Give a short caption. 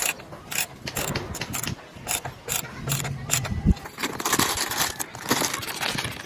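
Irregular metallic clicks and rattles as bolts are fitted and turned into the chrome rear mudguard mount of a motorcycle.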